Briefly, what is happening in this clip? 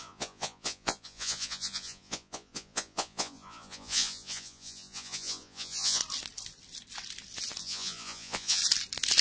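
Hands unwrapping a foil-wrapped candy: irregular crinkles and quick clicks of thin foil.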